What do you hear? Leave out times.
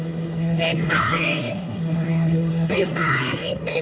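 Wind and water rushing past on a moving pontoon boat.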